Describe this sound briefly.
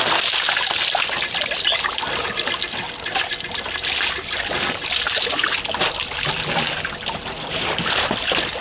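Water trickling and splashing as African elephants drink at a waterhole, drawing water up in their trunks and spilling it into their mouths. The splashing swells and fades in several stretches, with short sharper splashes among it.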